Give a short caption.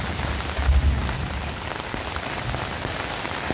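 Heavy rain falling steadily.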